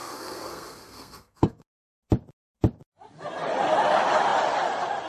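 Three sharp knocks about half a second apart, then a louder steady rushing noise lasting about two seconds.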